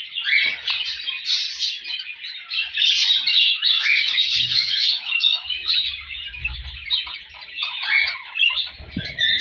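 A flock of caged budgerigars chattering, with a dense, continuous mix of warbles, chirps and short squawks.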